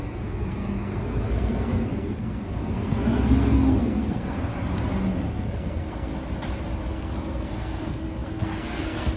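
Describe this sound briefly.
Scania R tractor unit's diesel engine, heard from inside the cab, revved while standing in neutral.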